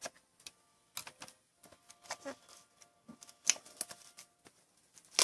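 A small sealed trading-card pack being slit with a folding multitool blade and pulled open by hand: irregular clicks, scrapes and crinkles, with sharper snaps about 3.5 s in and near the end.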